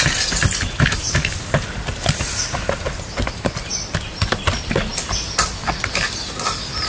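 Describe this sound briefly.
Bamboo skewers jabbed again and again into the skin of a boiled pork belly on a wooden chopping block, making a quick, irregular run of taps and clicks. The rind is being pricked so it will crisp when fried.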